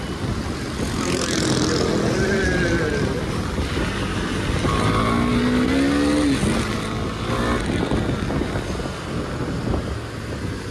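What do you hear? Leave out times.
Motorcycle engine running at road speed in traffic, with wind noise and the sound of other vehicles.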